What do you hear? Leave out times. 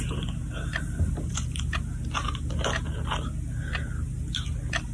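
Eating ice cream from a cup with a plastic spoon, close to the microphone: chewing and mouth sounds with scattered sharp clicks of the spoon and cup, over a steady low hum.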